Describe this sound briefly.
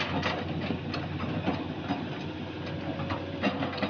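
Hydraulic excavator's diesel engine running steadily while its bucket repeatedly chops and crunches into a felled oil palm trunk and fronds, breaking the trunk into chips, with frequent sharp cracks and snaps of splitting wood.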